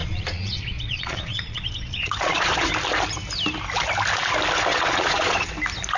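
A hand sloshing and splashing through a tub of thick red mud-like liquid. The dense wet splashing starts about two seconds in and lasts about three seconds, after a few light clicks of plastic toys being handled.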